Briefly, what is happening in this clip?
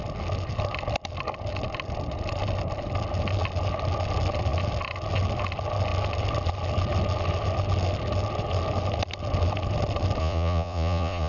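Mountain bike being ridden fast over a dirt trail: steady tyre rumble and wind rushing over the bike-mounted camera's microphone, with a few brief dips in the noise.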